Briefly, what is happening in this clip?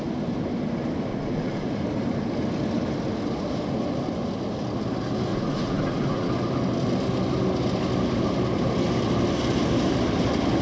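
Diesel locomotives hauling a freight train past at low speed: their engines run with a steady low drone over the rumble of wheels and wagons.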